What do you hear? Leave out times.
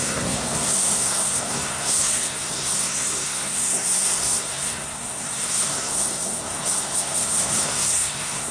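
Gas torch flame hissing as it preheats the thick steel recovery points of a bumper before welding.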